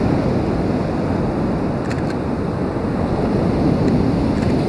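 Sea surf breaking and washing up a sandy beach, a steady rushing wash, with a couple of faint clicks about two seconds in.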